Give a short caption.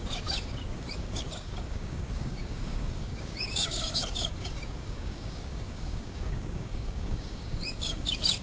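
A flock of finches chirping in three bursts of quick, high calls.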